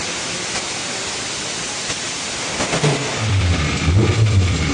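Dodge Neon SRT-4's built, turbocharged 2.4-litre four-cylinder at full throttle on a chassis dyno, a loud rushing roar near peak revs. About three seconds in it eases off and a lower engine note comes through, wavering as the revs fall with the wheels still spinning on the rollers.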